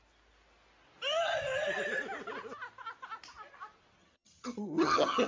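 A person's high-pitched squealing laugh starting about a second in, then, after a short lull, a burst of rapid ha-ha-ha laughter near the end.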